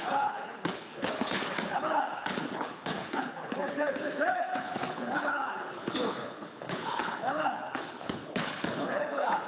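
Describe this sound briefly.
Boxing gloves smacking focus mitts in quick, irregular combinations, many sharp strikes throughout, with a voice talking over them.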